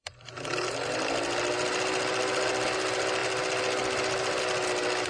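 Film projector running: a fast, even mechanical clatter with a steady whir that rises in pitch as it spins up over the first second, and a sharp click near the end.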